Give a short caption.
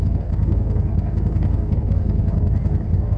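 Side-by-side UTV engine idling steadily, heard from inside the cab.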